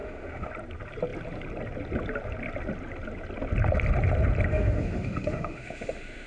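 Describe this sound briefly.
Scuba diver breathing underwater through a regulator.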